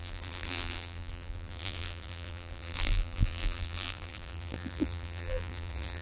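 Dry palm fronds rustling and crackling as they are gathered and pressed into a bundle by hand, with several sharp crackles.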